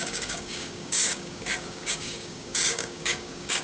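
Black felt-tip marker drawing on paper: a quick run of tiny strokes at the start, then about six short separate strokes, the loudest just after a second in and near three seconds.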